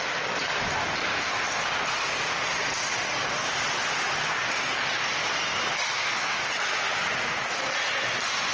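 Steady, even crowd noise in an ice hockey rink, with no single event standing out.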